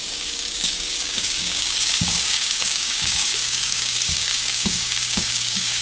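Chopped bacon and onions sizzling in a frying pan with a steady hiss, while a utensil knocks and scrapes against the pan now and then as they are stirred.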